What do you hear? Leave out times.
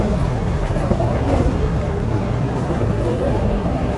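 Steady road traffic: cars and motorbikes passing on a busy road.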